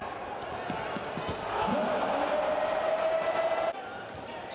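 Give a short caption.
Basketball game sound from the arena: a ball dribbled on the hardwood court amid the voices of a large crowd, cut from play to play.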